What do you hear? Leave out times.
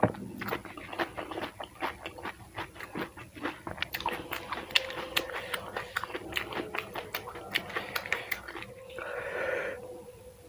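Close-miked mouth sounds of a pani puri being eaten: crisp shell crunching between the teeth with many sharp crackles.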